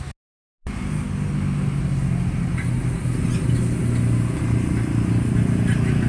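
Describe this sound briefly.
A motor vehicle engine running steadily at a low pitch, slowly growing louder.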